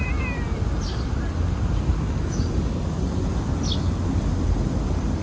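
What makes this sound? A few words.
cat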